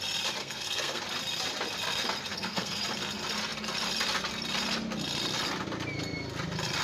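Chain hoist ratcheting in rapid metallic clicks, its chains rattling as an engine hangs on it and is fitted into the engine bay.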